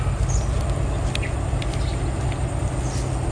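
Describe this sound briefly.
Outdoor rural ambience: a steady low rumble, with scattered faint bird chirps and a thin steady high-pitched drone.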